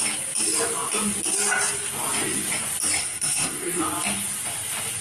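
A metal spatula scrapes and taps against a kadai (wok) as scrambled egg is stirred and fried, with oil sizzling steadily underneath. The strokes come irregularly, a few a second.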